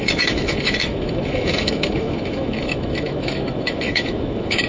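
Metal clicks and clinks from a steel zipline trolley and its carabiner being handled on the cable, a few sharp ones in the first second and another cluster near the end.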